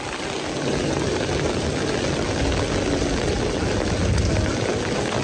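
Heavy rain falling and splashing on wet city pavement, a steady hiss. A low rumble swells briefly about four seconds in.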